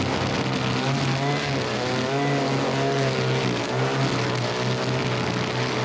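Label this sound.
string trimmer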